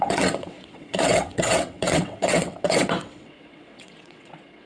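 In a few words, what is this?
scraping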